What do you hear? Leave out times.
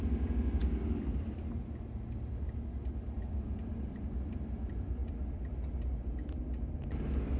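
A 2002 Chevy Silverado's 6.6 L Duramax V8 turbodiesel heard from inside the cab on the road, a low engine and road rumble that swells and eases a few times with the throttle. The truck is down on power under load because actual fuel rail pressure falls short of what the computer requests (code P1093).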